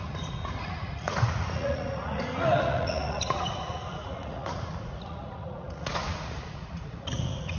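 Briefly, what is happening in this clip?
Badminton rally in a large sports hall: sharp smacks of rackets hitting the shuttlecock, with short high squeaks of court shoes on the wooden floor and footfalls.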